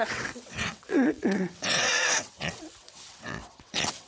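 A pig giving a string of short grunts close to the microphone.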